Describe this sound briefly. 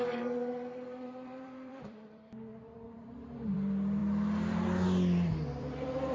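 Ferrari FXX K track cars and their V12 engines running hard as they pass at speed. The engine note falls in pitch as each car goes by, and the sound changes abruptly a few times.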